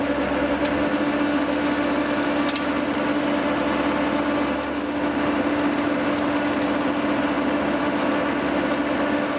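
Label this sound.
mulcher engine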